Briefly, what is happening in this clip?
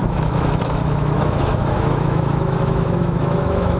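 2005 Honda Supra Fit's small single-cylinder four-stroke engine running steadily while the motorcycle is ridden along.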